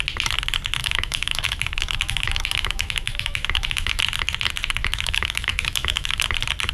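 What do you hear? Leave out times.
Continuous fast typing on a Mode SixtyFive mechanical keyboard with Gateron Oil King linear switches on a POM plate in an isolated top mount, under GMK ABS keycaps.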